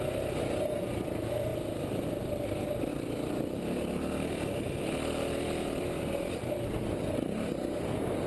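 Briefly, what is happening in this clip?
Honda XR400's single-cylinder four-stroke engine running steadily as the dirt bike rides along, its pitch rising and falling with the throttle.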